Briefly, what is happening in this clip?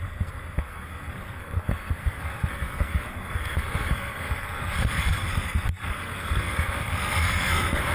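Snowboard riding through deep powder snow: a continuous rushing hiss of the board through the snow, with wind buffeting the camera microphone in a low rumble.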